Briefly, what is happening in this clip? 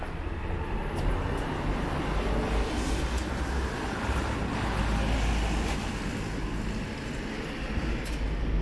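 Road traffic passing.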